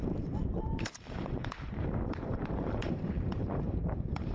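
Scattered gunfire in a firefight: about ten single rifle shots at uneven intervals. They sound over a steady low rumble of wind or movement on the microphone.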